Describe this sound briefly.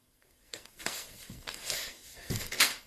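Bag of ferret treats or food being shaken, a crinkling rattle in two bouts with a short pause between.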